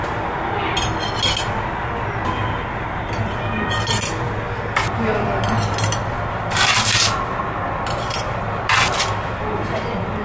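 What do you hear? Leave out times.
Metal spatula lifting freshly baked cookies off a parchment-lined baking sheet onto a wire cooling rack.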